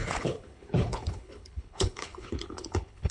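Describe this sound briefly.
Cardboard diamond-painting kit box being handled: a run of irregular small knocks, taps and scrapes.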